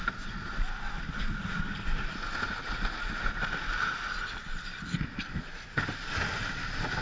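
Ice canoe's hull sliding and scraping steadily over snow and ice as the crew push it at a run, with scattered knocks and crampon footsteps crunching in the snow.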